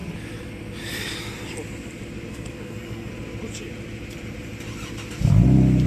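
Off-road SUV engines running at a distance, a low steady rumble. About five seconds in, a much louder engine close by comes in suddenly and keeps running with a steady low drone.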